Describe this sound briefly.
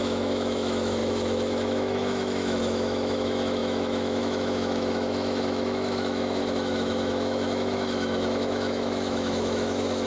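Portable bandsaw mill's small engine running steadily under load as the band blade cuts slowly through a green ironbark log, the pitch sagging briefly now and then. The blade is blunt and the wood hard.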